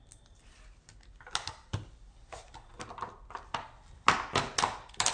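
Clear acetate sheet crackling and crinkling as it is peeled up and flexed off a sticky Cricut cutting mat: a run of sharp, irregular crackles, loudest a little past the middle.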